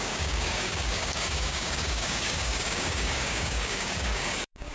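Heavy rain pouring onto a road and puddles, a steady hiss with irregular low rumbling underneath. The sound cuts off abruptly just before the end.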